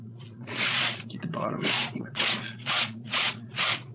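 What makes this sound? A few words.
paper towel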